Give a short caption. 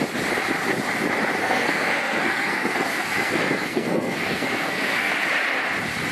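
Edges sliding and scraping over hard-packed, icy snow on a fast descent.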